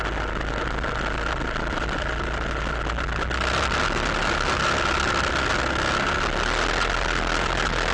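Quad bike (ATV) engine running steadily at speed, loud and close to the microphone.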